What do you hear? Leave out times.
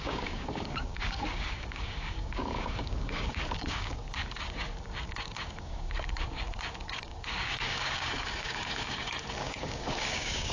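Handling noise from fishing gear on a kayak: irregular scraping and clicking over a low rumble.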